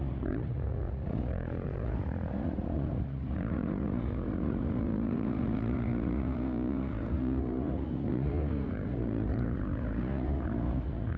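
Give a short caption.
A vehicle engine running hard and revving up and down continuously.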